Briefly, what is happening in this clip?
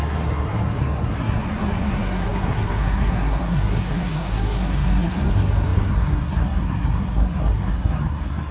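Road tourist train's tractor unit running as it pulls its carriages past, a steady low engine rumble.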